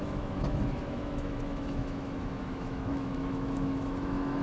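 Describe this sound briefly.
Mercedes-AMG GT C's twin-turbo V8 under hard track driving.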